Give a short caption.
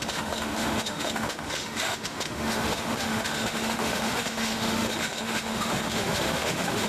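Caterpillar 320D2 crawler excavator travelling, its diesel engine running steadily under the clanking and grinding of the steel track links over stones.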